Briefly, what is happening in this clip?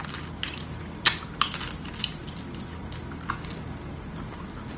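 Close-up chewing and biting of crispy deep-fried pork hock skin (lechon kawali), scattered crackly crunches.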